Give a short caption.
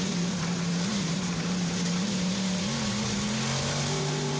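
Dirt-track Thunder Car's engine heard from inside the cockpit during racing, loud throughout.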